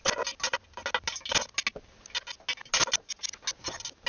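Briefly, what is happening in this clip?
Irregular metallic clinks and clicks of hand tools and bolts being handled around a chrome three-piece wheel.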